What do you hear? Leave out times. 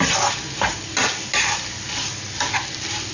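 Wooden spatula scraping and knocking irregularly against a non-stick kadai as boiled potato pieces in onion-spice masala are stirred and broken up, over a steady sizzle of frying.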